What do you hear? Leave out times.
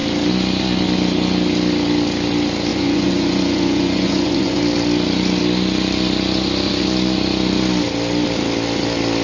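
Brush cutter's small engine running at high speed while its metal blade cuts grass, a steady engine note that dips and wavers briefly now and then.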